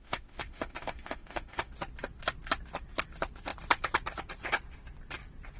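A deck of tarot cards being shuffled by hand: a quick, even run of crisp card clicks, about six a second, that stops shortly before the end.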